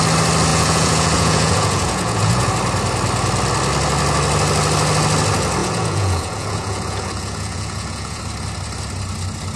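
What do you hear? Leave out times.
Six-wheel dump truck's diesel engine running steadily while the hydraulic hoist raises the loaded tipper bed. The engine note dips briefly a few times.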